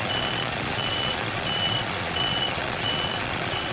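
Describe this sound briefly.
Scania R400 truck idling with its warning beeper sounding a regular run of high beeps.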